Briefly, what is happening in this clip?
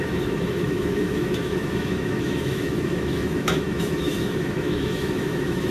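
Gas wok burner running with a steady rumble under the wok, while a metal wok spatula clinks and scrapes against the wok a handful of times as scrambled egg is stirred.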